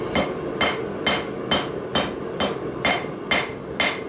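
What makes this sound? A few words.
hammer on anvil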